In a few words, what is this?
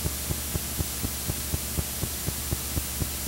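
electrical hum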